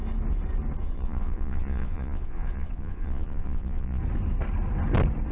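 Steady low rumble of a car's engine and tyres heard from inside the cabin on a dashcam, with one sharp knock about five seconds in.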